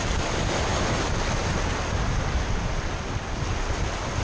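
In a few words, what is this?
ocean surf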